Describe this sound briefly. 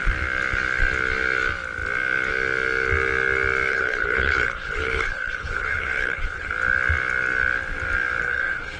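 Small youth dirt bike engine revving up and down repeatedly as it rides around the track, over a steady high whine. Low thumps and wind rumble come through the on-bike camera.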